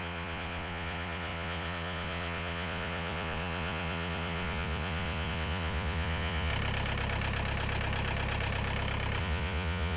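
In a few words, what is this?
tractor engine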